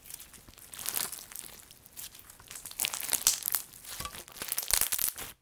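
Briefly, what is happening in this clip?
Hands squeezing, stretching and pressing a crunchy textured slime.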